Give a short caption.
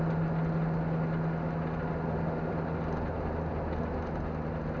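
Car engine heard from inside the cabin, holding a steady note under tyre and road noise.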